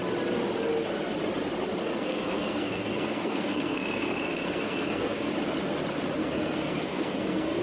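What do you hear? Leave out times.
City transit bus engine and drivetrain running steadily, heard from inside the passenger cabin.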